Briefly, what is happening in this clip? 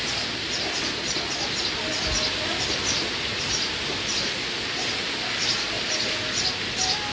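Small birds chirping in quick, repeated short calls over a steady background hiss, with a few faint short tones lower down.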